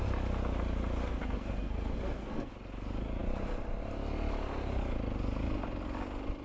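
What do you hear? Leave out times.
Sinnis Terrain 125 motorcycle's single-cylinder engine running under changing throttle on an off-road ride, its pitch rising and falling as the revs come up and drop, swinging up and down repeatedly in the later part, over a steady low rumble.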